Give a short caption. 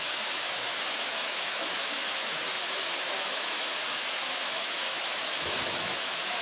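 Waterfall pouring into a rock pool: a steady, even rush of falling water.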